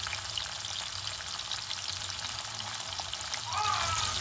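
Sardines shallow-frying in sunflower oil in an iron pan: a faint, steady sizzle with fine crackles of spitting oil, growing louder about four seconds in.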